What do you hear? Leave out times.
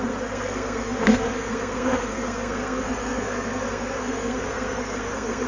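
A honeybee swarm buzzing steadily as it streams into an open hive box behind its queen, a dense even hum.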